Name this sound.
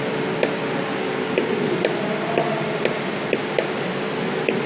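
input device click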